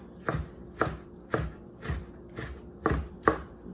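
Kitchen knife chopping on a plastic cutting board in a steady rhythm of about two strokes a second.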